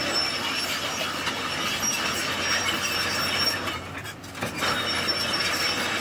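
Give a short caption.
Excavator's diesel engine running steadily.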